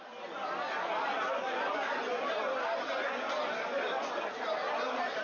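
Indistinct chatter of many people talking at once in a busy shop, with a brief sudden drop in level less than half a second in.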